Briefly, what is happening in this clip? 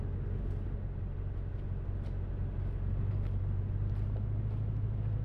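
Toyota vehicle's cabin drone from the engine and tyres while driving, a steady low hum with faint scattered clicks and rattles.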